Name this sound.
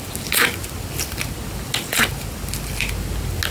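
plastic mold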